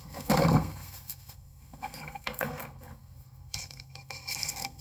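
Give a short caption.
Steel saw chain clinking and rattling as it is handled and worked around a chainsaw guide bar on a wooden bench, with scattered small clicks and scrapes.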